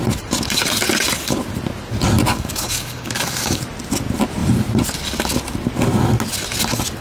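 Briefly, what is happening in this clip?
A bone folder scraping in short strokes along scored folds in cardstock, with the card creasing and crinkling as it is pressed flat.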